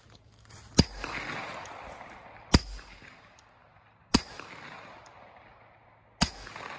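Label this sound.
suppressed pistol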